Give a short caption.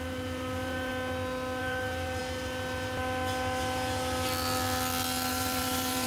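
Jointer running with a steady hum while an oak board is passed over its cutterhead, the cutting making a loud hiss.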